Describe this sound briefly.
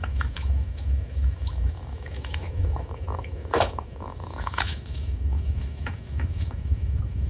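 A steady, high-pitched chorus of insects.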